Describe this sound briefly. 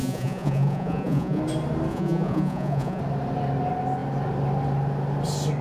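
Detroit Diesel 6V92 two-stroke V6 diesel of a 1991 Orion I transit bus, heard from inside the passenger cabin while under way: a steady drone whose pitch rises a little and eases back.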